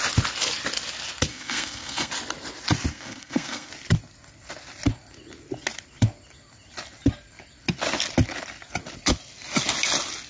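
Machete blade chopping into dry soil to dig out cassava roots, in uneven sharp strokes about once a second, with rustling between the strikes.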